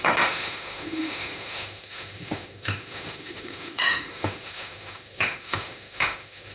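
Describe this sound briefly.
A hand in a plastic glove mixing salted raw minced beef in a glass bowl.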